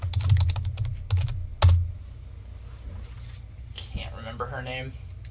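A short burst of typing on a computer keyboard, a run of quick clicks that ends in a heavy thump about one and a half seconds in. A faint murmur of a voice follows near the end.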